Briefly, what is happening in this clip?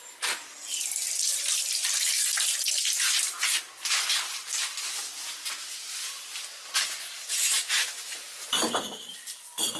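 Irregular metal clattering and knocking, with stretches of scraping, as metal parts are handled and worked; the loudest are a few sharp single hits.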